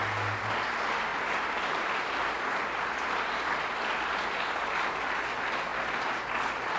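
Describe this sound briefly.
Audience applauding: a long, steady round of applause.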